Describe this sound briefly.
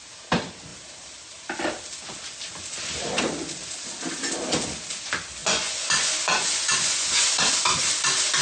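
Food frying and sizzling in pork fat in a pan while it is stirred, with a utensil repeatedly tapping and scraping the pan.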